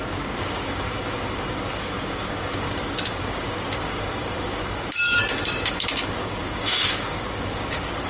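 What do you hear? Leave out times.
Metal clinks from hand tools and steel parts while a new truck shock absorber is freed from its shipping strap and fitted to the front suspension.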